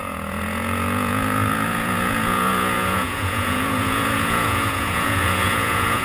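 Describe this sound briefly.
Off-road dirt bike engine ridden along a trail, its pitch rising and falling as the throttle opens and closes.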